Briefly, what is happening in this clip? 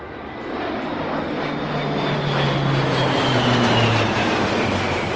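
A Lockheed MC-130J Commando II's four turboprop engines running as it passes low overhead.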